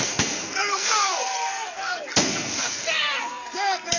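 Aerial firework shells bursting with sharp bangs: two close together about a quarter second in, and the loudest a little past halfway, over people's voices.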